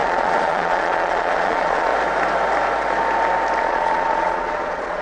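Audience applauding steadily, fading slightly near the end.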